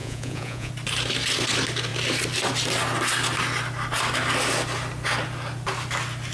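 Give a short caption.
Sharp scissors snipping through a sheet of paper in a run of irregular cuts, with the paper rustling as it is turned and handled.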